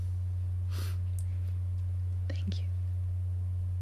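A steady low hum throughout, with soft, whispered speech about a second in and again just past the middle ("thank you").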